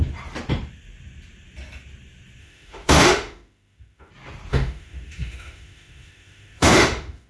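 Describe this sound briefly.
Pneumatic flooring nailer firing, driving cleats into hardwood floorboards.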